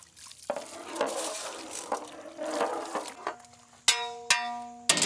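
Thick fish curry sloshing and swirling as a long wooden ladle stirs it in a large metal pot. Near the end a metal pot lid clanks twice and rings as it is lifted off, followed by a loud rush like escaping steam.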